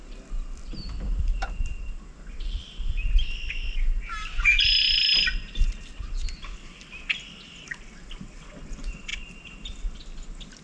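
Wild birds calling: scattered short chirps and whistles, with one louder, harsh call about four and a half seconds in lasting under a second. Right at the end, water starts splashing as a hooked fish breaks the surface.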